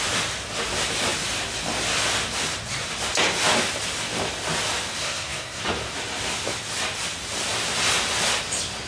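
Upholstery fabric and foam rubbing and rustling as a foam cushion is pushed and smoothed into its cover, with a sharp knock about three and a half seconds in. A low steady hum starts near the end.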